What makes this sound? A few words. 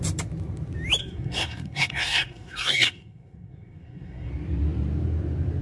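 parakeet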